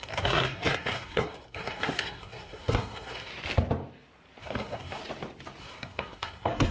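Paper rustling and sliding as calendars are slipped into paper envelopes, with sharp knocks and taps against a wooden tabletop, the loudest about one and a half and three and a half seconds in and near the end.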